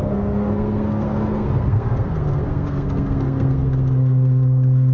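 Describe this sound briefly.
Porsche Cayman S flat-six through an AWE Tuning stainless catback exhaust, heard from inside the cabin while driving slowly.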